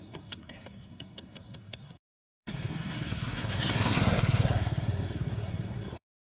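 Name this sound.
motorbike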